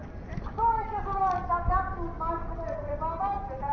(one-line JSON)
{"title": "Roter Platz - Moskau, Roter Platz", "latitude": "55.75", "longitude": "37.62", "altitude": "152", "timezone": "GMT+1"}